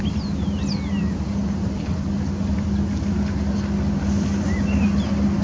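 Steady low hum with a constant tone and rumble underneath. A bird gives a few thin, descending whistles about half a second to a second in and short chirps near the end. A couple of clicks come right at the end.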